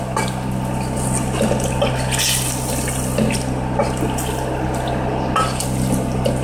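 A spoon stirring chicken pieces through milky korma gravy in a steel pot: wet sloshing with several light knocks of the spoon against the pot, over a steady low hum.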